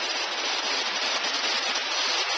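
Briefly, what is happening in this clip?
Heavy rain mixed with hail falling on the street and parked cars.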